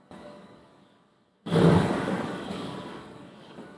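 A long breathy exhale close to the microphone, starting suddenly a little under two seconds in and fading away, after softer breathy noise earlier.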